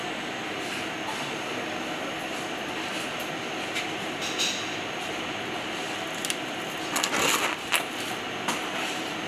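Steady, loud rushing background noise of a commercial kitchen, with short crinkles of cling film being handled around a pastry-wrapped roll about seven and a half seconds in and again near the end.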